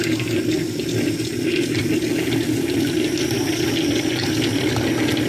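Battery-powered toy train engine running steadily along a tiled counter, its small motor and gears whirring, with scattered light clicks.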